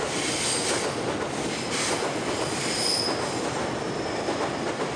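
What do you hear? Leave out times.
Electric train running over a riveted steel-girder railway bridge.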